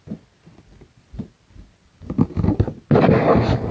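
Handling noise from a phone held in the hand: scattered light taps and knocks, then loud rubbing and rustling on the microphone from about three seconds in as the phone is moved.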